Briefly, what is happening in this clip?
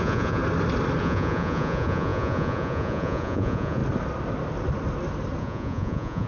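Volare V8 minibus driving away over cobblestones, its engine and tyres fading steadily.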